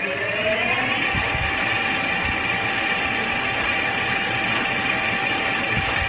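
Victor metal lathe spindle and chuck spinning up with a rising whine that levels off about half a second in, then running steadily at speed with a constant hum and whine.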